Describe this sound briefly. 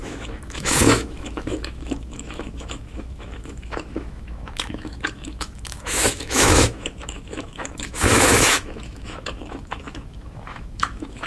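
A person eating instant stir-fried ramen noodles.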